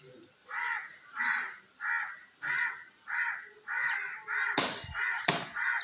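Crows cawing over and over, about ten short, harsh caws at one to two a second, with a couple of sharp clicks about four and a half seconds in.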